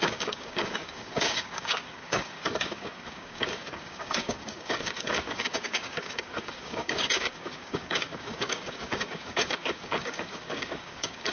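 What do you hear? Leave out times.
Bench-mounted lever hand shear biting through sheet steel while a curve is cut: a faint, irregular series of short clicks and snips, one cut after another.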